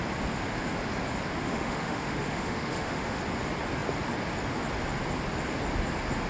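Steady outdoor background hiss, even and unchanging, with a few faint soft ticks.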